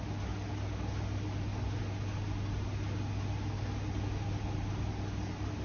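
Steady low machine hum with an even hiss.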